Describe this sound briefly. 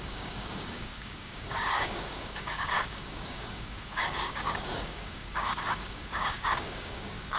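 Black marker pen scratching on paper in short, separate strokes as figures are written.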